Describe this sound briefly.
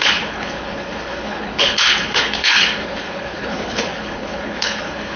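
Irregular plastic clicks and snaps as AA batteries are loaded into a Sky Viper v2900 Pro drone's radio controller and its battery compartment is handled.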